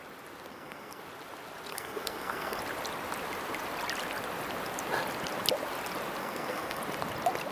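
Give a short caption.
Shallow river water flowing and lapping, with small splashes and clicks.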